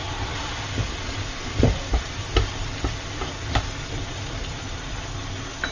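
Corned beef, potatoes and carrots simmering faintly in water in a frying pan, while chopsticks stir the mix and knock lightly against the pan a few times, the loudest knock about one and a half seconds in.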